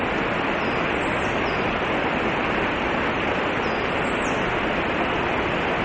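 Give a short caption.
Forest ambience: a steady, even rushing hiss.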